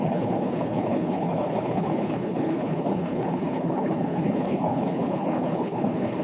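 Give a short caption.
A firebrick forge burning with a steady rushing noise.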